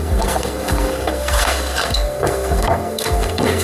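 Cardboard SSD box and its plastic drive tray being handled: a scattered series of light clicks, taps and scrapes of card and plastic.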